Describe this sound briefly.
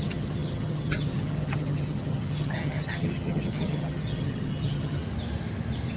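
Pondside ambience: a steady high insect drone over a low rumble of wind on the microphone.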